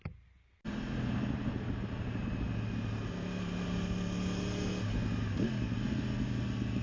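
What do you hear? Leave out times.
Sport motorcycle engine running in slow traffic, heard from the rider's position with wind hiss.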